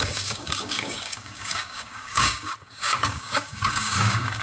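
Paper rustling and sliding as a sheet is handled and lined up on a plastic paper trimmer, with one sharp knock about two and a half seconds in.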